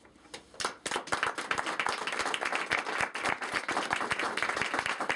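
Audience applauding: scattered claps begin about half a second in and quickly build to steady, dense clapping, which cuts off suddenly at the end.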